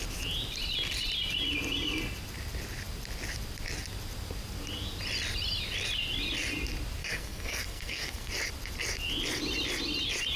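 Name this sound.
bird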